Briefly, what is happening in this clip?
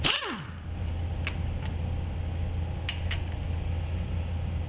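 Camera handling noise: three loud brushing swishes as the camera is gripped and repositioned, with a few light clicks between them, over a steady low hum in the shop.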